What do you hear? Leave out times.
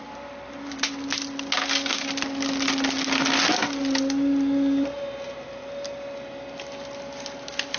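Excavator-mounted Koala tree shear cutting through tree trunks and branches.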